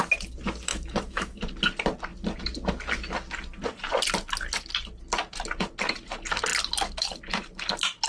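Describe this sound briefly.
Close-miked chewing of live octopus (sannakji), chewed slowly and thoroughly: a long run of wet smacks and small clicks from the mouth.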